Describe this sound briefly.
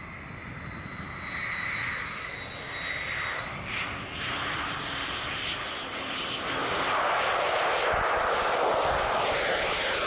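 F-15 Eagle's twin turbofan jet engines, growing steadily louder as the jet comes in low with its gear down.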